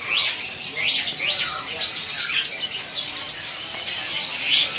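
Many caged songbirds calling at once: a dense, overlapping chorus of short chirps and quick downward-sweeping whistles.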